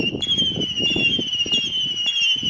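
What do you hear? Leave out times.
Festival 240-shot firework barrage firing a long salvo of whistles.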